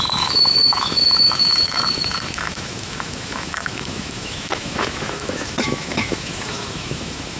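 Hot coffee poured from a pot into an enamel camp mug, a splashing trickle for about three seconds. After it come a few scattered sharp clicks.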